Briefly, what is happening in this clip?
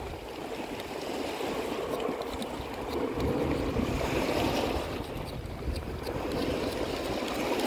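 Sea waves washing on the shore in slow swells, with some wind on the microphone. Faint light clicks of a steel knife working mussel shells in a wooden bowl.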